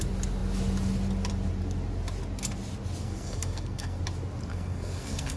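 Scattered light metallic clicks and taps of a 10 mm spanner being worked on the nut of an AC high-pressure pipe fitting, over a steady low hum.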